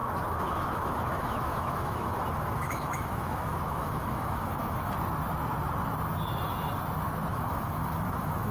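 Steady outdoor background noise, even and unbroken, with a couple of short high chirps about three seconds in and again past six seconds.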